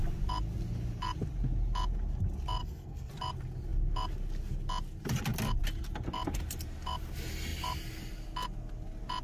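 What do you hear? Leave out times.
Car interior while driving, with a steady low engine and road rumble.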